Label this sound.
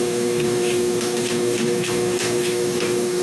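plastic pipe fitting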